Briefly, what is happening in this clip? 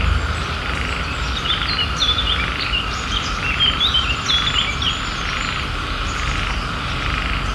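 A chorus of swamp frogs calling at night after rain: many overlapping croaks and chirping calls over a steady trill.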